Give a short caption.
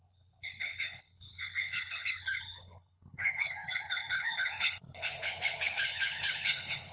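Hornbill calls.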